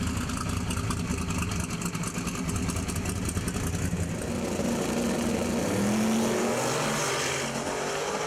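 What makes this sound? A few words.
race car engine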